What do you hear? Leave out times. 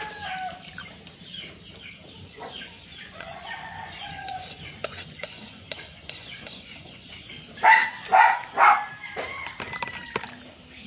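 Chickens clucking in several bursts of rapid calls, with quieter stretches between.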